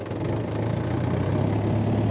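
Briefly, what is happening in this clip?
Mahindra Sarpanch 585 DI tractor's diesel engine running as it pulls a cultivator through the field.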